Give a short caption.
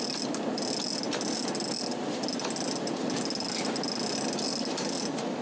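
Large big-game trolling reel being cranked against a fish, its gears and ratchet clicking, over the steady running noise of the boat and the sea.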